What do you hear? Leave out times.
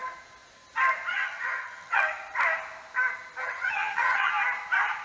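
Hunting beagles baying on the trail of a hare, in bursts of repeated cries with short pauses between them.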